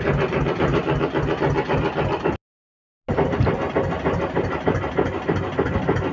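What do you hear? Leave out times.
Eicher tractor's diesel engine running with a steady, rapid pulsing beat.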